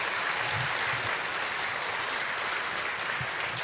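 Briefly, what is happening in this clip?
A live audience applauding, the clapping slowly dying down.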